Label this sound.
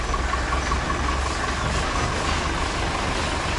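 traffic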